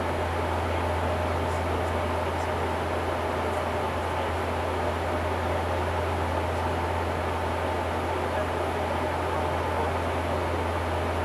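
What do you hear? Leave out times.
Bombardier Q400 turboprop flight-deck noise in cruise: a steady low drone from the six-bladed propellers over a constant rush of engine and airflow noise.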